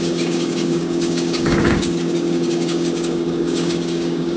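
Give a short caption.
Steady machine hum with a few low tones, as of an air conditioner or other appliance running, under faint rattling of a spice shaker being shaken over fish fillets.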